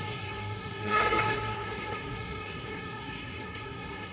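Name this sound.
horn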